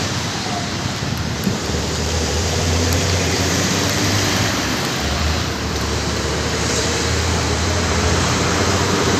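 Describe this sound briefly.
A Boeing 767-300ER's jet engines droning on final approach as the airliner comes closer.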